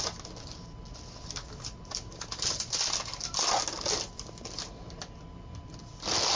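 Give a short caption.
Foil trading-card pack wrapper crinkling as it is pulled open, with scattered clicks of card stock against card stock.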